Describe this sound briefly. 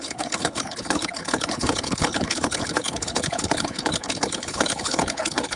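Rapid, steady mechanical clatter from a hand water pump worked hard to push a rubber duck along a racing trough.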